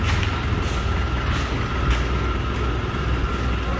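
Rough-terrain forklift's engine running with a steady low rumble as it drives slowly carrying a loaded pallet.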